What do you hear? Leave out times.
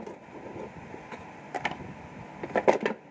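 Parts of a toy kitchen set being handled and fitted together: scattered, irregular knocks and clicks.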